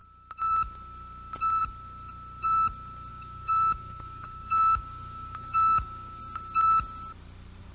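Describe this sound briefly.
Countdown beeps on the head of an old TV recording.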